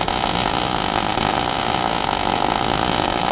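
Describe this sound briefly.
MIG (gas metal arc) welding arc from an ESAB Rebel 235 laying a cap pass: a steady, even hiss and buzz with no breaks. The arc is run about one volt high for the wire feed speed to keep the puddle wet.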